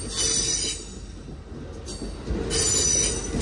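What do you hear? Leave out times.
A passenger train passing close by.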